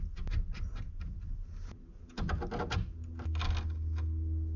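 Olfa utility knife blade scribing along the edge of a brass hinge into a hardwood frame: a quick run of short scratching strokes, about five or six a second, marking the outline of a hinge mortise. About three and a half seconds in, a low steady hum sets in.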